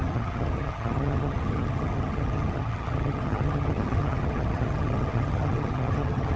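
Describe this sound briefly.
Car cabin noise while driving at highway speed: a steady low rumble of engine and tyres on the road with a faint constant hum.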